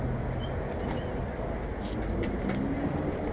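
Steady low outdoor rumble, of the kind street traffic makes, with a few light taps and faint distant voices.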